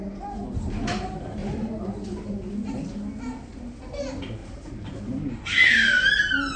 Pediatric department of the Municipal Hospital Na Bulovce.